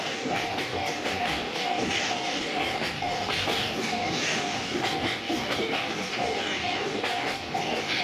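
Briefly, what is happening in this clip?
Container wagons of a freight train rolling past close by, wheels clattering steadily over the rail joints. A steady pulsing tone sounds under the clatter throughout.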